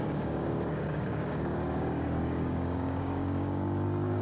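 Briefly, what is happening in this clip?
Motorcycle engine running on the move.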